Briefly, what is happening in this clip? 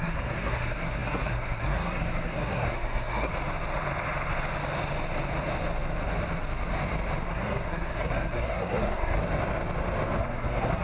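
Aircraft engines running loudly and steadily, a continuous rumble and rush without a clear rise or fall in pitch.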